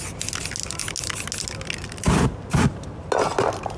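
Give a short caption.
Sheets of paper and a paper stencil being handled and laid on a canvas.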